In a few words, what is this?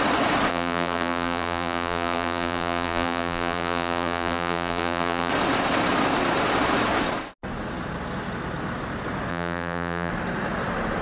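truck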